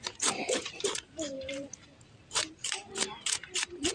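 Knife scraping the scales off whole fish on a steel plate: a run of short, sharp scraping strokes, several a second, with a brief lull a little before the middle.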